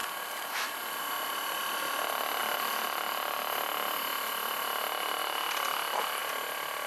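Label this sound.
massage gun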